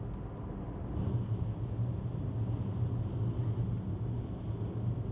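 A car driving on a wet road, heard from inside the cabin: steady engine hum and tyre noise, growing a little louder after about a second.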